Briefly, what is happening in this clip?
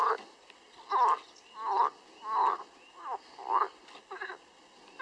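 A chorus of green pond frogs calling.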